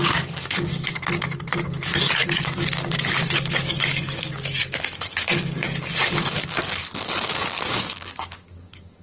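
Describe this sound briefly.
Clear plastic packaging bags crinkling and rustling as USB cables are handled and unwrapped.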